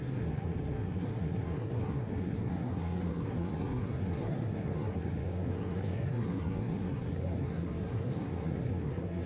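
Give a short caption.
Steady roar of an Embraer 190's GE CF34-10E turbofan engines and rushing air during climb-out, heard inside the cabin beside the wing.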